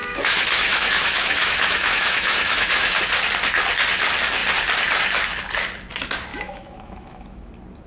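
Ice rattling hard in a Boston shaker (metal tin over a pint mixing glass) as a cocktail is shaken for about five seconds, starting just after a ringing clink as the tin is seated on the glass. The shaking stops around five and a half seconds in, followed by a few knocks as the shaker is opened.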